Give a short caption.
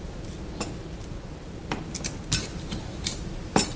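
Sparse small clicks and taps of a hex screwdriver and carbon-fibre drone frame parts handled on a workbench mat.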